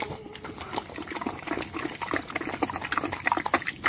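A dog eating wet food out of a bucket: quick, irregular lapping and chewing sounds.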